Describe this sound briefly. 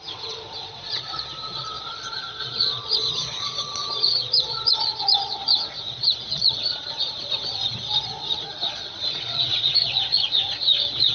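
A large flock of newly arrived broiler chicks peeping continuously: a faint, dense chorus of many short, high, downward-sliding peeps.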